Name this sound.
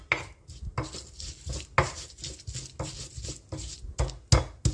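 mortar and pestle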